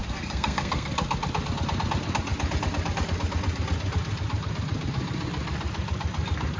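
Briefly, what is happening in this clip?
Công nông three-wheeled tipper truck's 24-horsepower diesel engine running with a steady, rhythmic diesel knock as the truck pulls away slowly with its dump bed raised.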